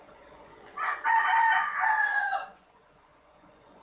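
A single loud bird call, starting about a second in and lasting about a second and a half, with a falling tail at the end.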